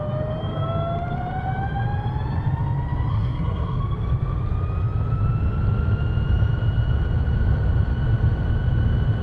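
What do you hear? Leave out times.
Vectrix VX-1 electric maxi-scooter's drive whining: the whine dips.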